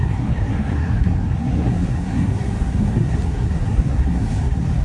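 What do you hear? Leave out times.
Yamaha XT 600 single-cylinder four-stroke engine pulling away and revving up through the gears.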